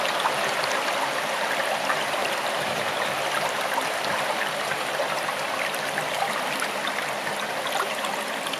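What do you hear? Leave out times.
Forest stream flowing.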